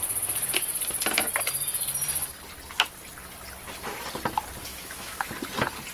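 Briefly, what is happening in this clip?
Irregular clicks and knocks.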